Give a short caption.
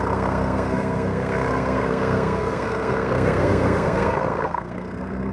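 Large Model 1890 woodchipper of about 200 hp, its engine running steadily at working speed while it chews branches and foliage fed into the infeed chute.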